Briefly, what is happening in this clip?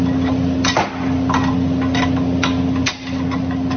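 Steady hum of a shop fan running, with scattered sharp metallic clinks and taps as a hammer and a long steel bar are picked up and handled.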